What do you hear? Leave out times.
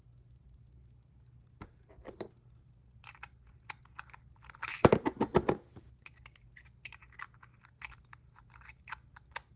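Hamilton 990 pocket watch movement ticking fast and faintly with its case back open.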